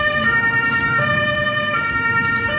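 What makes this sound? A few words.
ambulance siren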